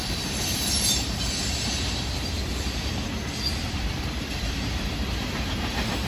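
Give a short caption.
Freight cars of a manifest train rolling past: a steady rumble of steel wheels on rail, with brief high-pitched wheel squeals a few times.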